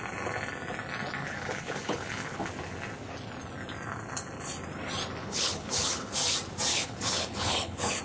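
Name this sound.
rubbing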